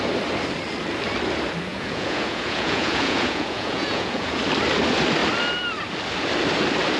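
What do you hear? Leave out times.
Sea surf breaking on a beach.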